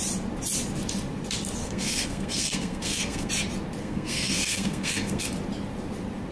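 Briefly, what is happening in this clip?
Felt-tip marker scratching on brown pattern paper, with paper rustling as the pattern is handled: short scratchy strokes in scattered clusters, over a steady low hum.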